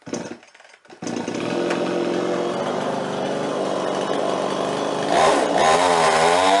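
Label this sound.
chainsaw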